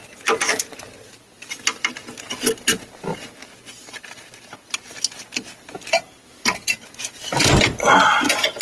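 Scattered light clicks and rustles of hands feeding a wiring harness through a car's steering column, with a sharp louder knock and a short stretch of rustling near the end.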